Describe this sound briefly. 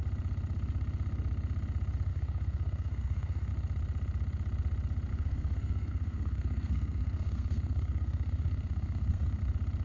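Cushman Truckster's engine running steadily just after a cold start at −5°F.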